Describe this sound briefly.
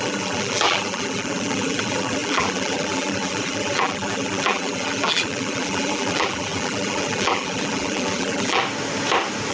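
Kitchen knife chopping raw potato on a plastic cutting board.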